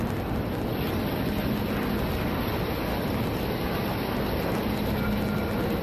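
CNC gantry drilling and milling machine running: a steady mechanical noise with a constant low hum.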